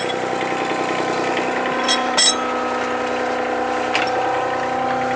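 Terex (Schaeff) mini excavator's diesel engine idling steadily. A few short knocks and clicks are heard over it, the loudest about two and a half seconds in.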